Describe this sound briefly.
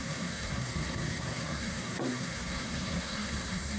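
Hot oil sizzling steadily as bhatura dough deep-fries.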